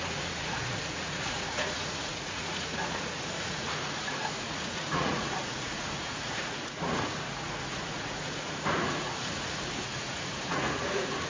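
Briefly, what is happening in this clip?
Rice vermicelli stir-frying in a non-stick pan over a gas burner: a steady sizzle, with a few scrapes and knocks of the spatula against the pan.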